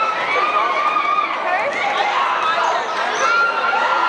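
Basketball spectators in a school gym talking and calling out, many voices overlapping at a steady level.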